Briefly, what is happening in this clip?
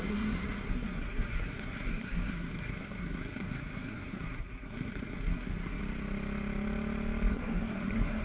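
Enduro motorcycle engine running as the bike is ridden over a dirt and sand trail.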